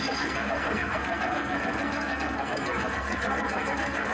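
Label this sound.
wood lathe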